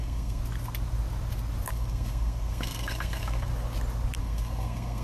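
Six-week-old German Shepherd puppies scuffling and tugging at a plush toy on concrete, with a few faint scattered clicks, over a steady low rumble.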